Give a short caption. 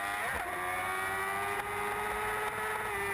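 Racing superbike engine at high revs, heard onboard at speed, with rushing noise underneath.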